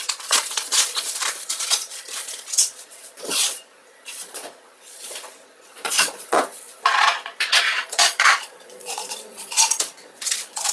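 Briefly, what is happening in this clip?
Paper tea-bag sachets and cardboard tea boxes rustling and crinkling as they are handled, with irregular clinks and taps of the sachets going into a glass jar.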